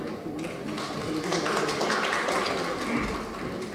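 Audience applauding, many hand claps together, with a murmur of voices underneath.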